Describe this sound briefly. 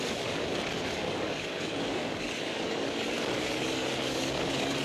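Onboard sound of a trail motorcycle's engine running along a track, its note rising several times as it accelerates, under a steady rush of wind noise.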